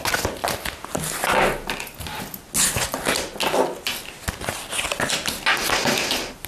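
Tarot cards being shuffled and handled: a run of quick, irregular crisp flicks and rustles with a short lull partway through.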